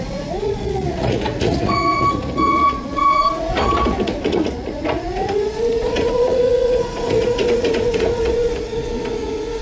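Articulated forklift working a pallet: its motor and hydraulics whine, rising and falling in pitch as it manoeuvres, with three short beeps about two seconds in. From about five seconds the whine climbs and holds a steady pitch while the mast lifts the pallet, then drops away at the end.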